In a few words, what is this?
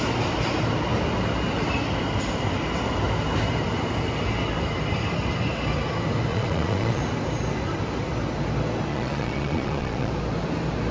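subway train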